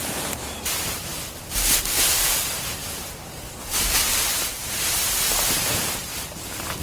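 Dry grass and debris rustling and crackling as handfuls are stuffed into a wool blanket, in two longer bursts.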